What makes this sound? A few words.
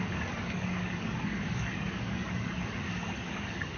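boiling pan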